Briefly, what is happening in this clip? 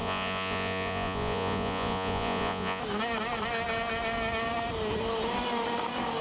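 TM KZ10 125cc two-stroke shifter kart engine heard onboard at racing speed, its pitch climbing again and again and falling off between climbs as the kart accelerates and slows through the street circuit's corners.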